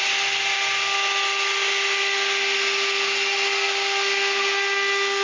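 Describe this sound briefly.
CNC router spindle whining at a steady pitch as its bit engraves grooves into a wooden door panel, over a steady hiss of cutting. Fainter higher tones come and go as the bit moves along the pattern.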